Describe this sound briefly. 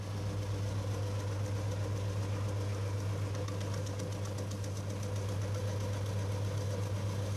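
EC312 electric vegetable chopper running steadily with a low hum, its rotating cutting disc slicing lemongrass fed through the feed tube.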